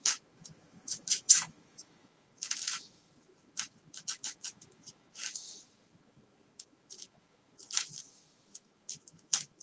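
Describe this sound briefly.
Craft knife blade cutting into a laminated foam wing: a long run of short, sharp, scratchy crackles at an uneven pace as the blade is drawn along an outline.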